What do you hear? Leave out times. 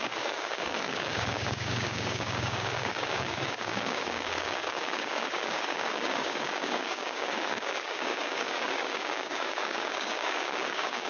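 Heavy rain pouring steadily, an even hiss of downpour.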